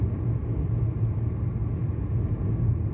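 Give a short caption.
Steady low road and engine rumble of a car driving, heard from inside the cabin, with a few brief clicks scattered through it.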